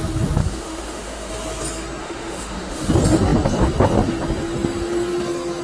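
Wheel loader's diesel engine running steadily, heard from inside the cab, with a single knock about half a second in and a burst of clunks and clattering about two and a half to three and a half seconds in as the machine works.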